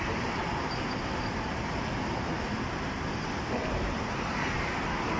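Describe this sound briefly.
Steady road-traffic noise from highway overpasses: an even rumble with no single event standing out.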